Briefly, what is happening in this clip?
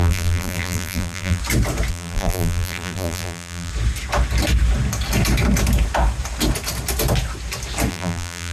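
Irregular metal clicks and knocks as the two halves of a door knob set are pushed together through the door, their spindle and mounting posts rattling into the latch.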